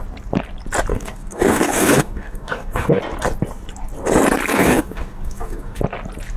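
A person eating hot and sour glass noodles close to the mic: two long wet slurps about one and a half and four and a half seconds in, with chewing and short smacking clicks between.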